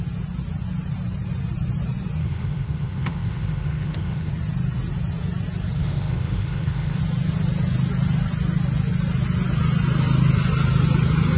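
Steady low rumble that grows louder about nine and a half seconds in, with two faint clicks about three and a half seconds in.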